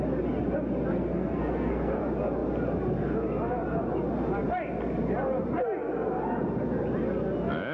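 Arena crowd noise: many voices shouting and chattering at once over a steady low hum, with one voice calling out about seven and a half seconds in.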